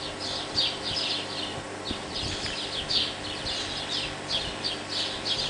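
Birds chirping: short high chirps repeating about two or three times a second, over a faint steady hum.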